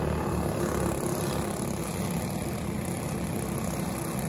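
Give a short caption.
Several kart engines running together, the Tillotson four-stroke singles of the karts on the grid, as the karts pull away.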